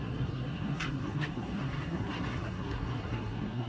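Steady low mechanical hum with two sharp clicks about a second in, as the handle of a hydraulic floor jack under the car is worked.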